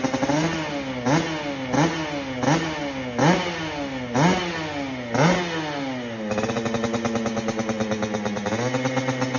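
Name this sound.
motorcycle engine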